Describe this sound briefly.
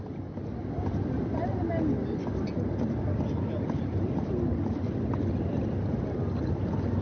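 Indistinct voices of people talking over a steady low rumble, with a few short high calls from gulls now and then.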